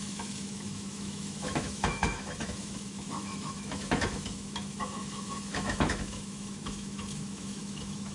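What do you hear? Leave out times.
Peanuts being roasted in a hot pan and stirred.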